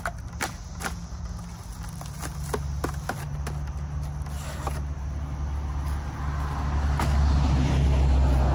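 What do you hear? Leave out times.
Split firewood logs knocking and clattering as they are pulled from a stacked pile and set into a wooden bundling rack.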